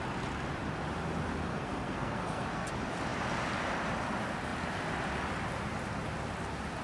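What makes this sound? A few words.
road traffic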